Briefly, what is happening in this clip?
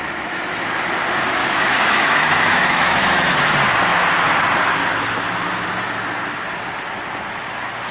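Road traffic.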